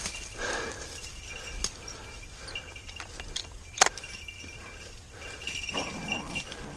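Dogs barking faintly in the distance over the rustle of dry bracken and brush as a hunter pushes through undergrowth, with one sharp click about three and a half seconds in.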